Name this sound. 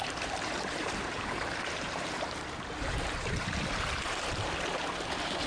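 waves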